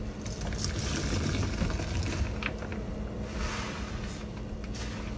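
Sponges squeezed and kneaded by rubber-gloved hands in a basin of sudsy water. The squelching and splashing come in two spells, about half a second in and again about three and a half seconds in, with a short sharp click near the middle.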